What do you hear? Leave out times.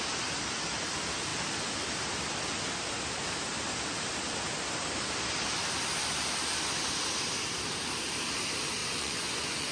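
A waterfall cascading over rocks and a swollen, fast river below it, running in high rainy-season flow: a loud, steady rush of water.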